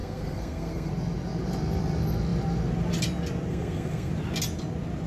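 Steel leaf-spring leaves clinking sharply against each other twice as they are stacked and aligned by hand, over a steady low drone.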